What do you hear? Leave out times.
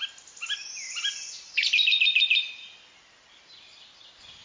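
Wild birds calling.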